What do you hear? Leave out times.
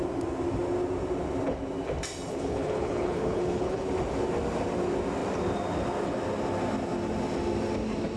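Shinano Railway 115 series electric train pulling out and running past at close range, with a steady hum from its equipment.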